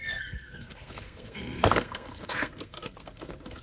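Rustling and clicking of something being handled and fitted into place, with a sharp knock a little under two seconds in. A short high-pitched sound falling in pitch opens it.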